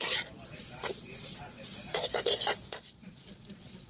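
Metal spatula scraping and clinking against a wok while stirring minced meat that is being dry-roasted without oil, with a faint sizzle between the strokes. The strokes come near the start, once about a second in, and in a quick run from about two to three seconds in.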